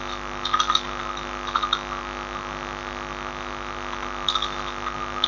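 Steady electrical hum, with a few soft computer keyboard clicks in small groups as a word is typed.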